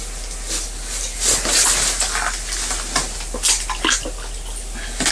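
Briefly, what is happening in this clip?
A freshly caught walleye being handled and released down a flooded ice hole: a handful of short, scattered knocks, slaps and splashes on the wet floor mat and at the hole.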